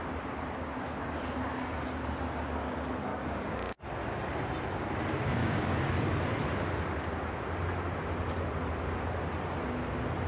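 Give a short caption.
Red Nissan Note hatchback's engine running as the car pulls away slowly.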